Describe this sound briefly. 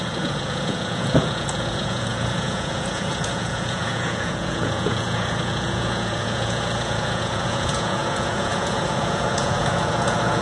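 Engine of a postal delivery truck running at low speed as it creeps up the street, a steady hum growing gradually louder as it comes closer.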